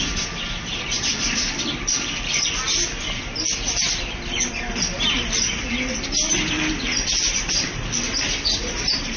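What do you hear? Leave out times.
Birds chirping continually in many short high calls, over the steady rolling rumble of quad roller-skate wheels on a stone-tiled floor.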